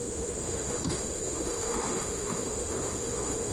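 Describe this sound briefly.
Steady high-pitched insect chorus, with a few faint thuds from heavy oil palm fruit bunches landing in a truck bed.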